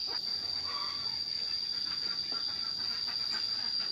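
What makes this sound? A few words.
insects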